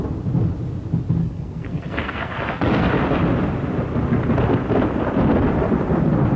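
Thunder rumbling, growing louder just before two and a half seconds in and then rising and falling in swells.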